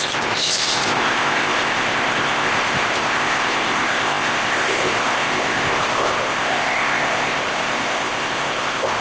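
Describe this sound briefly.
Steady hiss of rain drumming on a tin roof.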